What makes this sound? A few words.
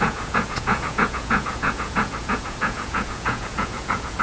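dog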